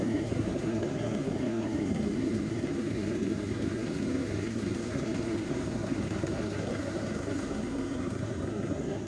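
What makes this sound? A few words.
car engine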